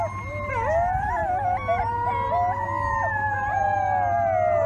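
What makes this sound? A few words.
wolf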